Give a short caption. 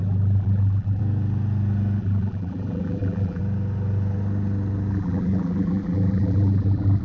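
Lawn mower engine running steadily under load.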